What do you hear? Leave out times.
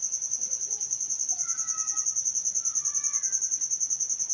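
A cricket trilling steadily.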